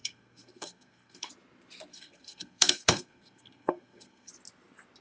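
Small sharp clicks and ticks of a screwdriver and fingers working the screws out of a Dell Vostro 1100's cooling fan and handling the loosened plastic fan, with two louder clicks about three seconds in.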